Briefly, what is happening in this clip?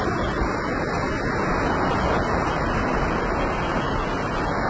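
Small sea waves breaking and washing up a sandy beach.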